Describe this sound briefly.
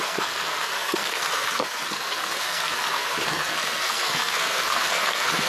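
A hill stream flowing and trickling steadily, with a few brief knocks.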